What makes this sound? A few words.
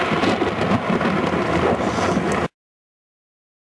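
thunderstorm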